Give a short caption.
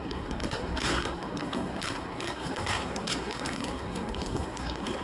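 Something being handled: scattered crinkling and light clicks.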